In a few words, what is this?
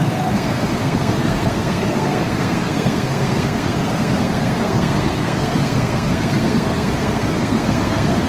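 floodwater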